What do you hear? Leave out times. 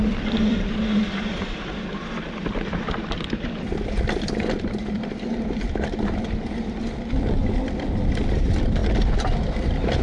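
Mountain bike ridden along sandy dirt singletrack: steady tyre and drivetrain rattle, with surges of low wind rumble on the handlebar-mounted camera's microphone.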